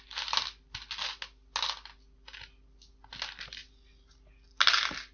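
Small plastic Lego Technic pieces rummaged through and sorted by hand in a plastic tub: an irregular series of short rustling, clattering bursts, loudest about four and a half seconds in.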